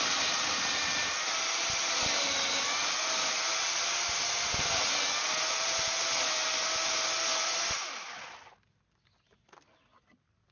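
Corded Makita electric chainsaw starting up and running steadily as it cuts a bird's-mouth notch into a wooden beam, its motor pitch wavering slightly as the chain works through the wood. It is switched off about eight seconds in and winds down.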